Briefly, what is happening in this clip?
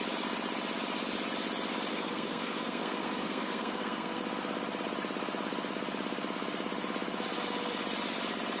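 Homemade sawmill table saw running, its large circular blade ripping lengthwise through a log with a loud, steady mechanical drone and the rasp of the cut.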